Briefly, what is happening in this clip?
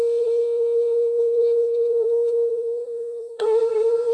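A held pitched tone with a slight waver.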